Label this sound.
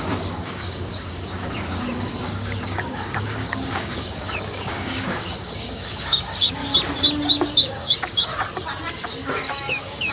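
duckling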